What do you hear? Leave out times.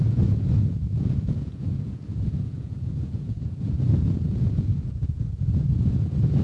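Wind buffeting the microphone: a loud, low rumbling that swells and drops in gusts.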